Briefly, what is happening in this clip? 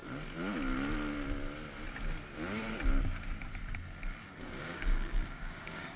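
Motocross bike engine heard from its own on-board camera, revving up and falling back again and again as the rider works through the gears, with wind and track rumble buffeting the microphone.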